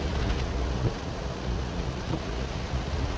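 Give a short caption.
Heavy rain drumming on a car's roof and windshield, heard from inside the car: a loud, dense patter of drops with a low rumble underneath.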